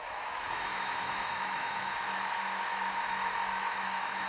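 Work Sharp Ken Onion Edition belt sharpener switching on and running at high speed, its abrasive belt grinding the steel edge of an axe. The grinding hiss over a steady motor whine starts suddenly at the beginning and settles to an even level within about half a second.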